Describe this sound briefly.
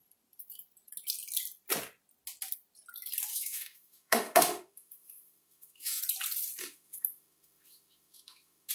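Water splashing and dripping in irregular bursts as a hand scoops sliced leeks out of a steel bowl of rinsing water and drops them into a plastic colander.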